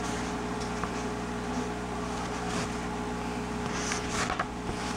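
Steady low machine hum made of several held low tones, like a fan or appliance running in a small room. A single sharp click stands out about two-thirds of the way through, followed by two faint ticks.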